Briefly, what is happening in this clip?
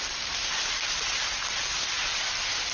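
Steady rain: an even hiss with a fine patter of drops that does not change.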